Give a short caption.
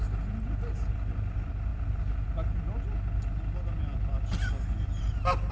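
Steady low rumble of wind buffeting the microphone, under faint distant voices.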